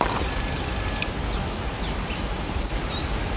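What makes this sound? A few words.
bird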